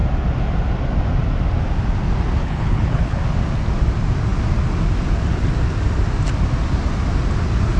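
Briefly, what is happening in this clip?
A river in flood rushing past, a loud, steady roar of water with a strong low rumble.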